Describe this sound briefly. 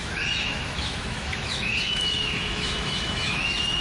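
Birds calling: rapid short chirps repeat throughout, with a number of longer calls, some holding a pitch and some falling, over a steady low background noise.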